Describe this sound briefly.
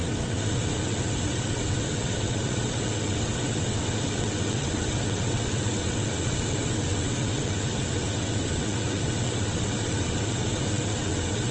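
Caterpillar XQ1475 1475 kW generator set's 16-cylinder gas engine running steadily at about 1800 rpm under a load test: a loud, even drone.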